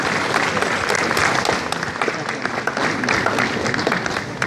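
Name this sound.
applause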